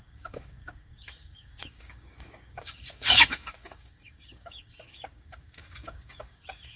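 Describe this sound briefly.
Backyard chickens clucking and calling, with many small ticks and scratches from the flock.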